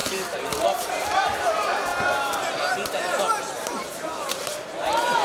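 Arena crowd voices shouting and calling out over a cage fight, with several sharp thuds of gloved punches landing.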